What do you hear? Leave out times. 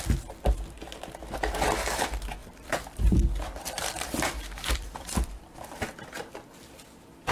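Plastic shrink-wrap crinkling and tearing as a sealed trading-card box is unwrapped.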